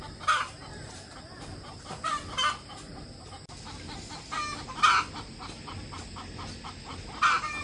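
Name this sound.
chicken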